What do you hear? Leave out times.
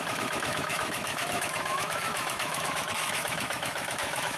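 Two-wheel hand tractor's single-cylinder diesel engine running with a fast, even chugging while it works under load through the mud.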